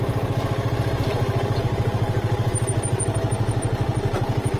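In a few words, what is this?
motorcycle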